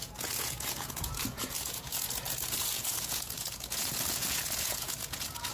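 Clear plastic wrapping around a large hardcover artbook crinkling and rustling as it is handled, in an irregular run of crackles that is loudest a little after the middle.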